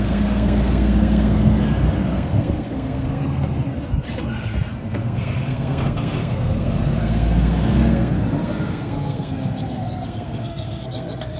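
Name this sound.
garbage truck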